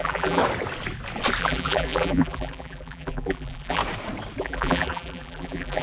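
Kayak paddle dipping and splashing in shallow water, with several uneven strokes and water lapping against the kayak's hull.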